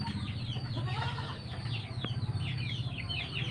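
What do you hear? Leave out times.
Many small birds chirping fast and without pause, a dense run of short, high, falling chirps.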